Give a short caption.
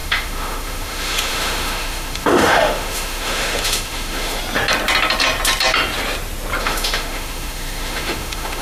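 Metal clinks and clanks of a brake caliper bracket and its bolts being handled and fitted against the hub and rotor.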